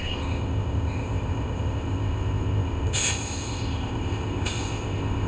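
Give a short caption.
Caltrain diesel locomotive and passenger cars pulling into a station and stopping.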